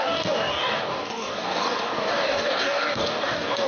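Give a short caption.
Live gym sound at a basketball game: voices of players and crowd calling out, with a basketball bouncing on the hardwood floor in several sharp knocks.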